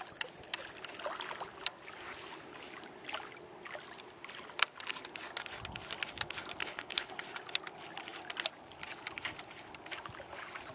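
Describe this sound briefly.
Small waves lapping against the hull of a fishing boat, with many irregular sharp little splashes and ticks over a steady wash of water.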